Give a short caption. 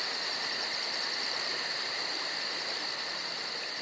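Steady chorus of crickets, a shrill, even trill with a rapid regular pulsing.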